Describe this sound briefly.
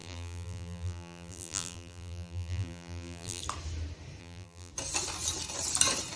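A spoon clinks a few times against a stainless steel bowl as salt is added to water.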